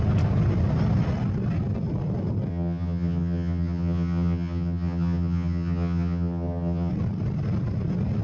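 HAL Light Combat Helicopter flying a display overhead: a steady, deep drone of rotor and engine noise that swells slightly about half a second in.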